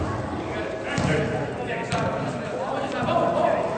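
Indistinct voices of players and spectators carrying through a large, echoing indoor hall, with a few sharp thuds of a soccer ball being kicked on artificial turf.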